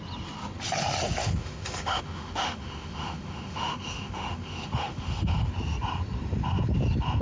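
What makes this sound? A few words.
dog panting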